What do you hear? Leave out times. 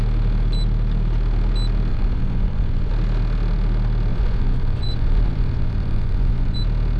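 Boat motor running with a steady low hum, with six short high beeps from a Lowrance HDS7 sonar/chartplotter as its controls are pressed.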